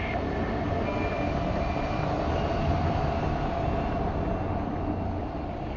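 Steady, low rumbling drone of an industrial-style soundtrack ambience, with faint thin high tones that come and go. It eases a little near the end.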